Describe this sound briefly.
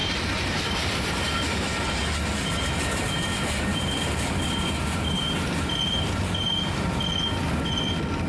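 Double-stack container cars of a freight train rolling steadily past, their wheels squealing with several steady high tones.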